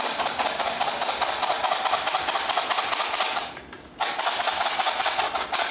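Metal flour sifter rattling in a fast, even run of ticks as a flour and spice mix is sifted into a bowl of beaten eggs and sugar. It stops for about half a second about three and a half seconds in, then starts again.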